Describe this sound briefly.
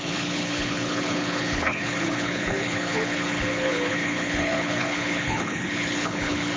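Steady drone of running ship's machinery, an even hum with several fixed tones.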